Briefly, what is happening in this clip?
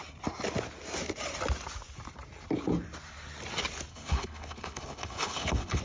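Handling noise from a taped cardboard shipping box and a stack of hard plastic graded-card slabs.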